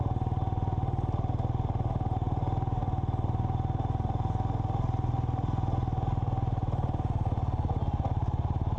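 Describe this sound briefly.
Motorcycle engine running as the bike rolls slowly in low gear, picked up close from the rider's seat, a steady low rumble throughout.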